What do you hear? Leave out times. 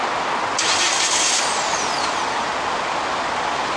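Dense city road traffic.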